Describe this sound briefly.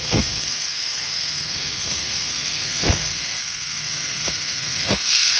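Hypertherm Powermax 125 plasma torch cutting metal plate on a CNC table: a steady, loud, high hiss from the arc, broken by a few sharp knocks.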